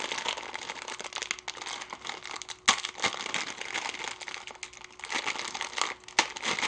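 A plastic instant-ramen packet crinkling and crackling steadily as hands squeeze the dried noodle block inside to break it into quarters. A few sharp cracks, about three and six and a half seconds in and again near the end, come from the noodle block snapping.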